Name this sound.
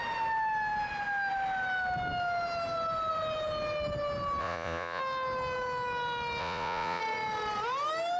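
fire engine siren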